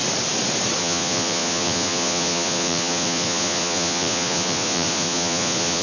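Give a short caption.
Steady, even rush of water from a waterfall and the fast-flowing river below it.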